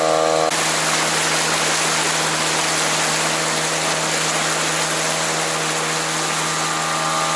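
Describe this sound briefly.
Mercury 3.3 two-stroke outboard motor running steadily at a constant throttle.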